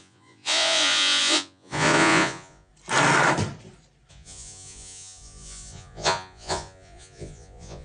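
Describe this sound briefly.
A handheld immersion blender runs in four short bursts through cottage cheese and egg. Softer rustling and light clicks follow as dry semolina is poured, ending in a steady hiss of pouring grains.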